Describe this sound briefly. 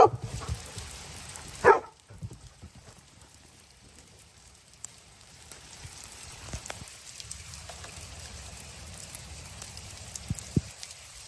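Small hail pattering steadily on a wooden deck and lawn.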